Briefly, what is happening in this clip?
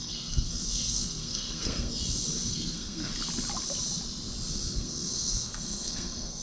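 A chorus of insects.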